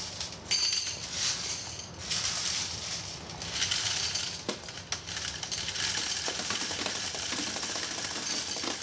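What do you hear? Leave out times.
Coin-counting machine running with laundromat quarters, a dense, steady clatter of coins passing through it as they are pushed in from its tray.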